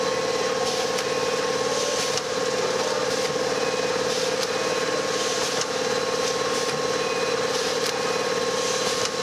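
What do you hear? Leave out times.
Four-lane automatic vertical packing machine running.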